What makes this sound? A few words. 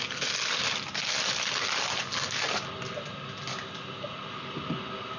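paper wrapper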